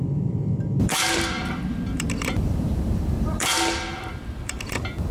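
Two shots from a .25-calibre AEA HP Varmint PCP air rifle, about two and a half seconds apart. Each is a sharp crack with a short ringing tail, and there are a few light clicks between and after the shots.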